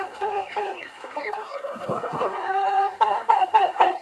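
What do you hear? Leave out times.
Hens clucking and cackling.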